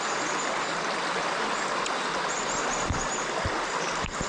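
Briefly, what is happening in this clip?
Small rocky stream running steadily over stones, an even water rush throughout.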